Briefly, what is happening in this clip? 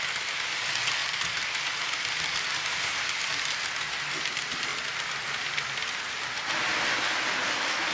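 Model freight cars rolling along the layout track.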